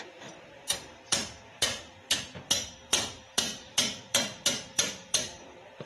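A run of about a dozen sharp metallic clicks, roughly two to three a second and speeding up slightly, from hand work on a car's rear wheel hub. The sound cuts off suddenly near the end.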